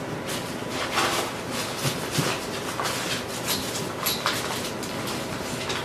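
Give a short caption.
Gift wrapping paper crinkling and rustling in short, scratchy crackles as a small dog noses and tugs at it.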